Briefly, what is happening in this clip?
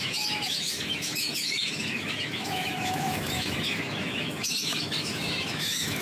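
A roomful of caged finches chirping and twittering continuously, many birds at once, with the odd flutter of wings.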